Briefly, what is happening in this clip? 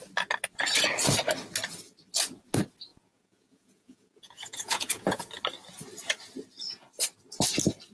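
Small scissors snipping short slits into scored cardstock: clusters of sharp snips and clicks.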